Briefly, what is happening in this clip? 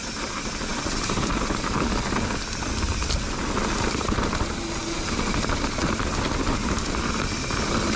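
Mountain bike, a Lapierre Zesty, riding a dirt trail: tyres rolling over gravel and rocks, with the chain and frame rattling in constant small clicks. Wind rumbles on the chest-mounted action camera's microphone.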